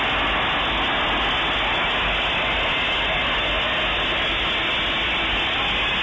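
A festival's stage sound system and crowd heard from the stadium stands as one loud, steady, dull wash of noise, with no clear beat or voice standing out.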